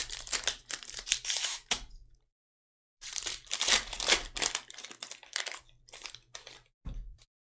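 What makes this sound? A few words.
foil wrapper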